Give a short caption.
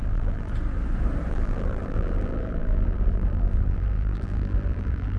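Road traffic on a city street: passing cars and engines making a steady low rumble.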